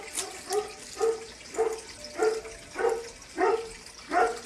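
A dog barking in a steady series of about nine short barks, a little over half a second apart.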